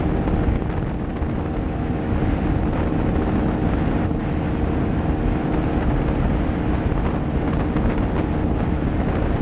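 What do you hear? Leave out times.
Bass boat's outboard motor running at speed, with wind buffeting the microphone and water rushing past the hull.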